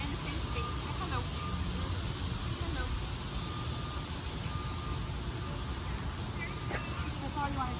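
A low, steady rumble that sets in at the start, with faint voices over it.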